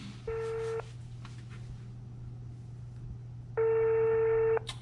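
Telephone ringback tone on an outgoing call waiting to be answered: a short steady beep about half a second in, then a longer one lasting about a second near the end, over a steady low hum.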